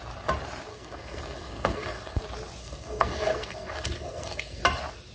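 Wooden spatula stirring and scraping beef stew in a nonstick frying pan, with the stew sizzling in freshly added oil and several sharp knocks of the spatula against the pan. This is the bhuna stage, the stew being fried down in its oil.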